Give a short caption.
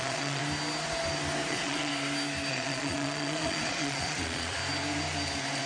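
Upright bagless vacuum cleaner running steadily while it is pushed back and forth across carpet: a continuous motor whine over rushing air.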